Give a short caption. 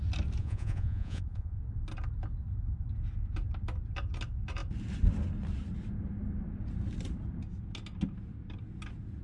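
Short metallic clicks, clinks and knocks of a multi-trumpet air horn being handled and fitted onto its steel mounting bracket, over a steady low rumble that fades away.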